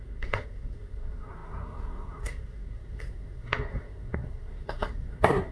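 Scattered light clicks of small metal bag-frame parts and screws being handled and set down on a wooden workbench, about eight in all, the loudest about five seconds in. A brief faint scrape about a second in.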